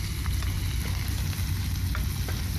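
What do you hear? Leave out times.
Eggs sizzling in a frying pan on a portable gas burner, stirred with a wooden spatula that clicks and scrapes against the pan now and then. A steady low rumble runs underneath.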